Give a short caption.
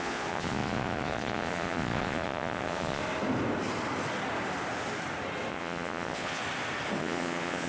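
Ice hockey game sound: indistinct voices of players and spectators shouting and talking, with skates scraping the ice and scattered knocks and thuds of pucks, sticks and bodies against the boards.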